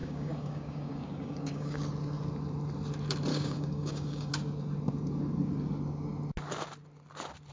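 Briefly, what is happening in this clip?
Steady low hum over faint outdoor background noise.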